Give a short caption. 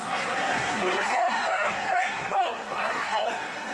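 Coaches and spectators shouting over one another in a gym during a wrestling bout, with long rising and falling yells.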